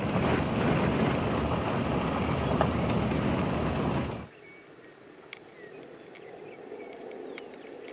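Road and wind noise of a moving car, a loud steady rumble, that cuts off suddenly about four seconds in to quiet open air with scattered short bird chirps.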